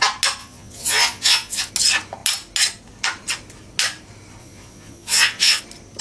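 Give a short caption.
Metal spoon stirring a wet chili and shrimp-paste dip in a stone mortar, scraping and clinking against the stone in quick, irregular strokes.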